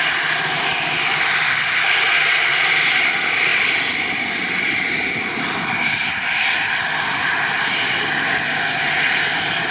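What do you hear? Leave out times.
Airliner engines at close range.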